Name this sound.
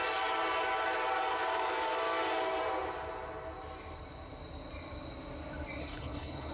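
train horn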